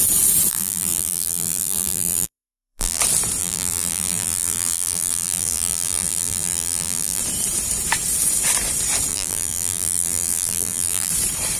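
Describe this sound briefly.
Open wood fire crackling under a whole chicken on a wire grill, with a steady high hiss of sizzling and many small pops and cracks.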